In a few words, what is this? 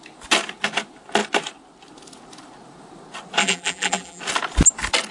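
dog, bird pecking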